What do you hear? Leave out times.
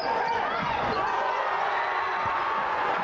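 Basketball game sound in a gym: the ball bouncing on the court and voices of players and spectators echoing in the hall.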